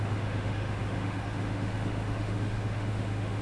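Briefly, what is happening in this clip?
A fishing boat's inboard engine running steadily at low speed with a deep hum.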